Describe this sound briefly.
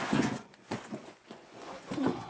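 Camera handling noise.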